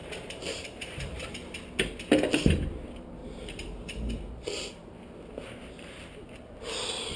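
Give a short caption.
Mountain bike's rear freehub ticking quickly as the bike is wheeled and parked.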